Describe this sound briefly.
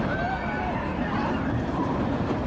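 Steel roller coaster train running along its track in a loud, steady rumble, with riders' voices and shouts rising and falling over it.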